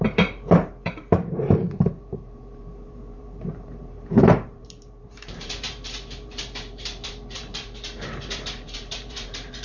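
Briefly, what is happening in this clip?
Metal icing spatula scraping as buttercream is spread over a cake layer.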